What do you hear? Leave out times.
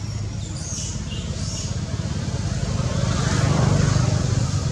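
A motor vehicle passing.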